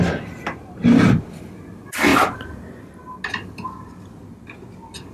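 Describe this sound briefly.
A few short wooden knocks and clunks from a wooden dining chair being handled.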